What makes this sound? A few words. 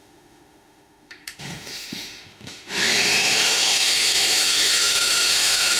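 machine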